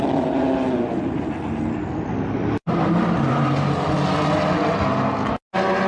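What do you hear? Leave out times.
Corvette C8.R race car's flat-plane-crank V8 running loudly in the pit lane, mixed with other race cars' engines.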